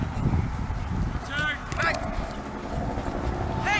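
Wind rumbling on the microphone, with two brief raised shouts from people at a soccer game about halfway through.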